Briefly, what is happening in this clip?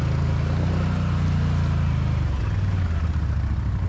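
Can-Am Outlander 1000 ATV's V-twin engine running under way.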